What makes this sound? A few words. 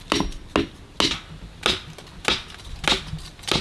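knocking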